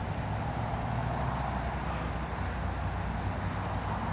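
Steady outdoor background noise with a low hum, and a bird giving a quick run of short, high-pitched chirps from about a second in to past halfway.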